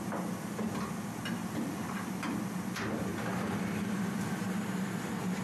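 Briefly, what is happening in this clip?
Scattered light taps and clicks of hand work on a car's bare steel door window frame, about half a dozen.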